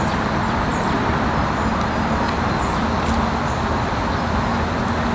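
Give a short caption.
Steady rushing outdoor background noise with a faint low hum, and a few faint, short, high chirps.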